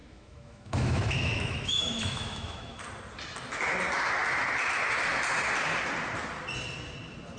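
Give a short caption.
Table tennis balls clicking and bouncing on tables and on the hall floor, with several short high ringing tones.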